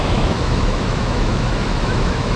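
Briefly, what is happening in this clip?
River water rushing over a dam or rapids: a loud, steady, unbroken rush.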